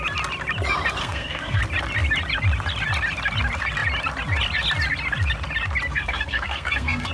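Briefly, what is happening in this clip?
A flock of young gamefowl chickens feeding, making a dense, continuous chatter of short high peeps and clucks from many birds at once.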